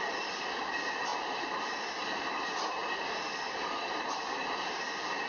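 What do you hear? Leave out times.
300 hp Miller Improved stationary gas engine running steadily.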